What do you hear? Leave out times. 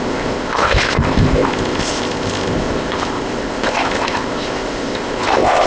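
Hooked golden dorado splashing and thrashing at the surface beside the boat.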